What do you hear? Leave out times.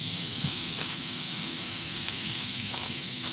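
Red diamond rattlesnake shaking its tail rattle, a defensive warning.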